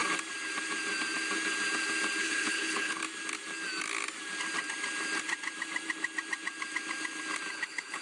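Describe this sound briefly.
Hand-held hammer drill turning a Diteq C-34 dry diamond core bit, grinding through reinforced concrete with the segments cutting into steel rebar.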